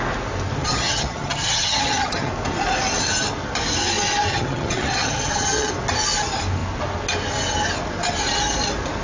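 Okonomiyaki batter and shredded cabbage being stirred in a bowl: a run of repeated scraping strokes, about one a second.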